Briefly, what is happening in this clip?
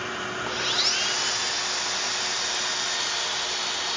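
Table saw running and cutting a wood panel on a crosscut sled, a steady hum under the cutting noise.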